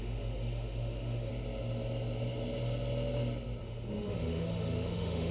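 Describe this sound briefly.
Heavy diesel engine of a Hino hauling dump truck running steadily and hard.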